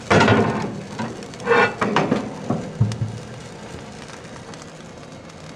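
Pancakes sizzling faintly on a hot griddle, with a sharp clatter about half a second in and a few more knocks and clinks over the next few seconds. The sizzling fades toward the end.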